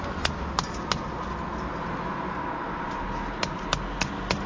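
Stiff churn brush beaten against lime mortar joints in a stone wall: sharp taps about three a second, a run of four at the start, a pause, then another run from about three and a half seconds in. The mortar is tamped back into the joints as it begins to set, closing shrinkage cracks and exposing the aggregate.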